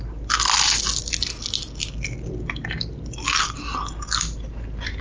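Biting into a crisp air-fried vegetable egg roll. The biggest crunch comes about half a second in, then a few softer crunches follow as it is chewed.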